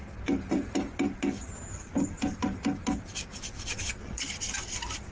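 Light metal-on-metal clicks and scraping as a small steel square is set and slid against the side of a cast-iron Record 010 rebate plane body, checking it for straightness. The clicks come about four a second for the first three seconds, with a softer scrape near the end.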